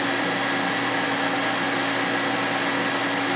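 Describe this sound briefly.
A few sharp clicks.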